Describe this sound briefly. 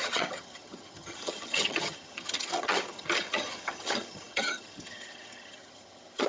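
Hard plastic and metal parts clicking, knocking and rattling at irregular moments.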